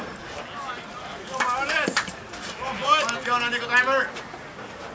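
Distant voices calling out across a baseball field in two short bursts of shouting, over faint outdoor background noise.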